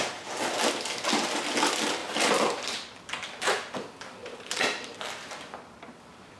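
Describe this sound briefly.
A clear plastic packaging bag crinkling and rustling as it is handled and opened, in an irregular stream of crackles.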